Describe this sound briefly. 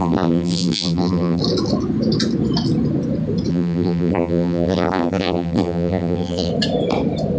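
Nutshells cracking in a man's hands, a series of irregular sharp cracks and clicks.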